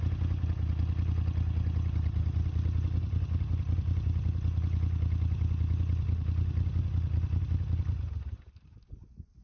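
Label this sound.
motorcycle engine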